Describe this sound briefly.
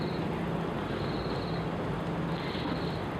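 Outdoor dusk ambience.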